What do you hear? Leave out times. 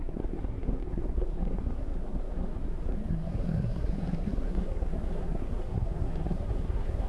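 Steady low droning rumble with several held hum tones, with no breaks or sudden events: the sound piece that accompanies the photo slideshow.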